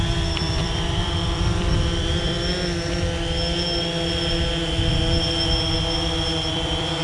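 A drone's motors and propellers whining steadily: several close steady tones together over a low rushing noise, with small shifts in pitch.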